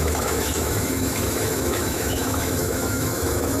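Pot of spaghetti in boiling water, a low steady bubbling, with a few faint ticks of chopsticks stirring the noodles against the pot.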